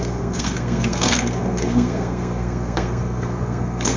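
A knife sawing through the crust of a freshly baked, cheese-topped stuffed bread loaf: soft, uneven crackling rasps, with two sharp clicks near the end.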